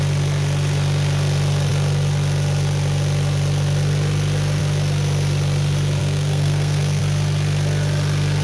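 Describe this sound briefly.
520-SC Snow Chucker's engine running steadily with a low, even drone while the machine is driven, heard from inside its cab.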